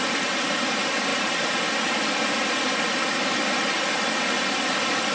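Purakaunui Falls, a cascading three-tiered waterfall, rushing steadily as an even hiss of falling water.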